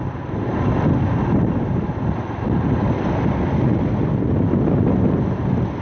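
Wind buffeting the microphone of a camera moving along a street, a steady low rumble over road and vehicle noise.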